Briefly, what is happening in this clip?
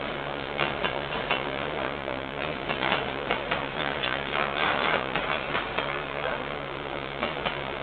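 Distant freight train passing, heard as faint, irregular clicking and ticking of its wheels over the rails. A steady low hum sits underneath.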